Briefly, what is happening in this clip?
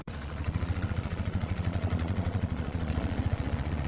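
Auto-rickshaw (tuk-tuk) engine running under way, heard from inside the open cab.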